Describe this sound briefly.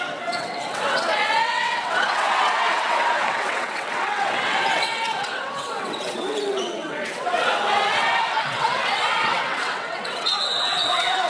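A basketball bouncing on a gym floor among the many voices of players and crowd in a large echoing hall.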